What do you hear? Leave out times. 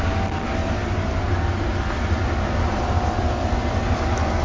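Steady low drone of greenhouse ventilation fans, with a faint steady tone above the rumble.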